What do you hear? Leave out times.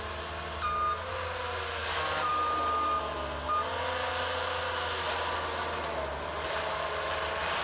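ASV RT120F tracked carrier's diesel engine running under load, its pitch dipping and recovering several times as the Diamond Mowers disc mulcher head shreds pine saplings, with brief bursts of crashing and shredding.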